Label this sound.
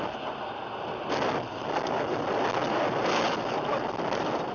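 car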